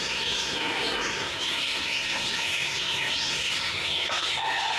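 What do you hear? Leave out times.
Desi chickens clucking with a few short calls, over continuous chirping of small birds.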